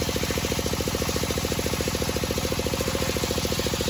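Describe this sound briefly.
Homemade circular saw running steadily while its blade rips lengthwise through a dry, dense teak beam.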